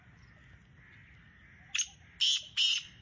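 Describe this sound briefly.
Black francolin calling.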